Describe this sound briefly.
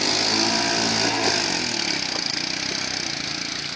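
ATV engine revving, its pitch rising and falling.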